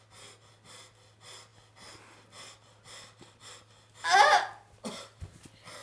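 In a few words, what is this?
breathing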